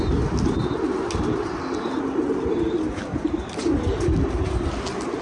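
Pigeons cooing, with repeated low wavering coos and a few faint higher chirps.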